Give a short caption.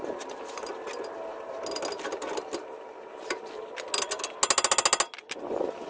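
Metal clicks and light knocks from hand work on a front wheel hub and steering knuckle.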